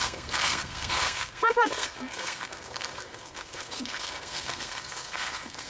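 Footsteps crunching and rustling through dry fallen leaves, loudest in the first second and a half and then softer and more scattered. A short high-pitched voice-like sound comes just under two seconds in.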